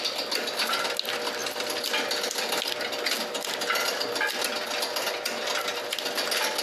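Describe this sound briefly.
Cashew nut shelling machine running: a fast, continuous clatter of its spring-loaded cutters cracking the nuts, with shells and kernels rattling onto the wire mesh screen, over a steady hum.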